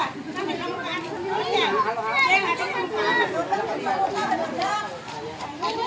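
A group of people chattering, many voices talking over one another at once.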